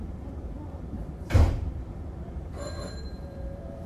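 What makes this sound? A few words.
train door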